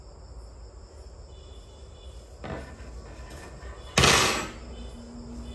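Stainless-steel air-fryer racks and trays being handled: a light knock about two and a half seconds in, then a louder metal clatter just after four seconds that rings off over about half a second.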